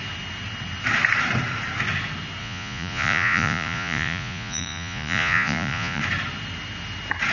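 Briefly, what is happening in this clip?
Paper tube (paper core) making machine running.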